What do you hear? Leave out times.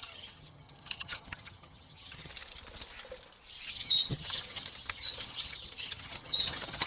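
European starlings flapping and scrabbling at a hanging seed feeder.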